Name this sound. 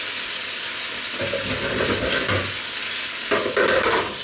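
water tap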